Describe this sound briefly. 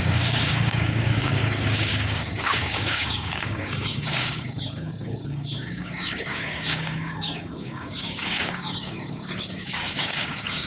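Insects calling: one holds a steady high-pitched drone, while another gives a pulsing chirp in short runs that keep repeating. There are a few brief clicks and rustles.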